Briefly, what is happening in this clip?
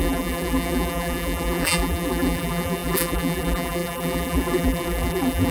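DiscoVision PR-7820 videodisc player's focusing mechanism clicking, five sharp clicks at uneven intervals over a faint steady hum. The clicking is the sign of a focus fault.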